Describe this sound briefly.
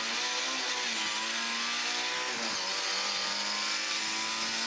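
Lada 2107 rally car's 1600 four-cylinder engine held at high revs under full throttle along a straight, heard from inside the cabin.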